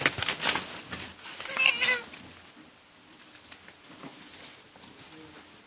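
A kitten meows once, briefly, about one and a half seconds in, just after a burst of rustling and scratching among cardboard.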